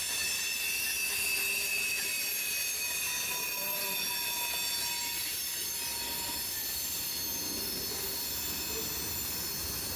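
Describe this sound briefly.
Covered hopper cars of a freight train rolling past on curved track. Their wheels squeal on the rails in several high, wavering tones over the steady rumble of the wheels.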